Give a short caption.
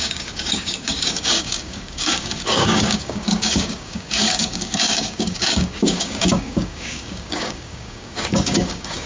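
Bicycle chainrings and chainring bolts clinking, scraping and tapping against each other as a triple crankset is put together by hand, in many short irregular clicks and rubs.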